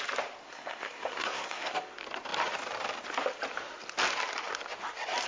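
Irregular crinkling and rustling of a plastic-wrapped pack of water bottles and an exercise mat being handled and set down on the floor, with one sharper knock about three and a half seconds in.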